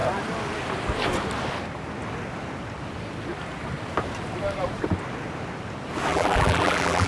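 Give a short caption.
Wind and lake-water noise around a small wooden boat, with faint distant voices and a few sharp knocks.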